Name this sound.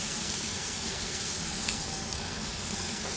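frying food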